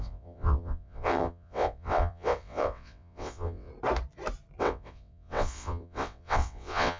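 A plastic spatula scraping across cardstock in short repeated strokes, about two a second, burnishing glued hinge strips flat so the wet adhesive spreads and bonds.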